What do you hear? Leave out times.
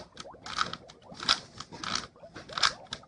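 3x3 Rubik's cube being twisted over and over, the same up-and-over turns repeated.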